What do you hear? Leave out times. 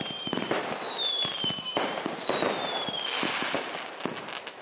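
Consumer firework barrage cake firing: a dense string of bangs and crackles.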